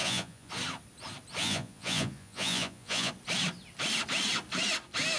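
Cordless drill with a socket adapter turning the screw of a scissor stabilizer jack, run in short trigger bursts about two a second, its motor whine rising and falling with each burst; the last burst runs a little longer.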